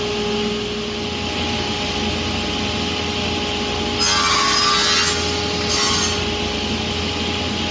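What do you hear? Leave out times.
Sliding table saw running with a steady whine, its blade cutting through wood.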